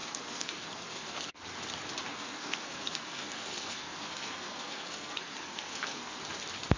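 Steady rain pattering, with faint scattered drop ticks. The sound cuts out for an instant about one and a half seconds in, and a single short low thump stands out near the end.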